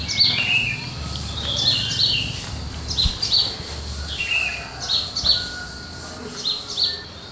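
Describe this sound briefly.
A cricket chirping in a quick, regular rhythm.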